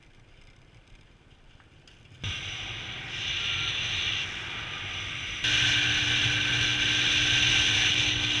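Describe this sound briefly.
Motorbike running at road speed, its engine under a steady rush of wind noise.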